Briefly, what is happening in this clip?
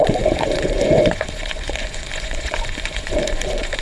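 Muffled underwater sound from a camera held underwater: a steady low rumble of moving water with scattered faint clicks and a few short bubbly gurgles.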